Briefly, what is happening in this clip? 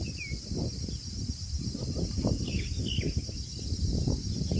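Outdoor ambience of birds chirping in short, scattered calls over a steady high drone of insects. Beneath them runs an uneven low rumbling noise, the loudest sound throughout.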